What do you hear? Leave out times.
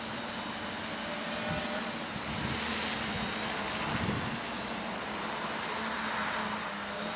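Homebuilt quadcopter's four electric motors and propellers buzzing as it lifts off and flies, the pitch wavering with throttle changes.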